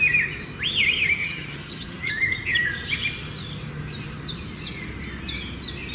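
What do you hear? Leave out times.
Several birds chirping and singing in quick, overlapping calls, over a faint steady low hum.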